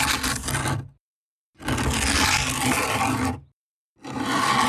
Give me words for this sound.
Sound effects > Other
Granular stone pushed onto a concrete surface. * No background noise. * No reverb nor echo. * Clean sound, close range. Recorded with Iphone or Thomann micro t.bone SC 420.